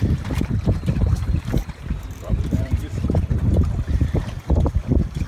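Wind buffeting the microphone in uneven gusts, a low rumble that rises and falls.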